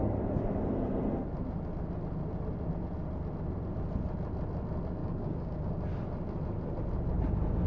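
Harley-Davidson LiveWire electric motorcycle under way, with wind and road rumble throughout. A steady electric drivetrain whine fades out about one and a half seconds in. Near the end a whine rises in pitch as the bike accelerates.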